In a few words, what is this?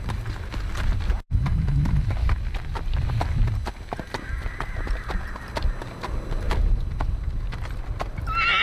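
horse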